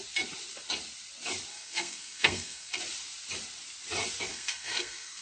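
Spoon stirring and tossing shredded red cabbage in an earthenware pot on a gas flame: repeated scraping strokes, a few a second, over a light sizzle. A voice is heard briefly at the start.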